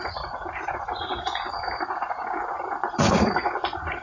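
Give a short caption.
Kitchen handling sounds: a few clinks and knocks of utensils and dishes over a steady low hiss.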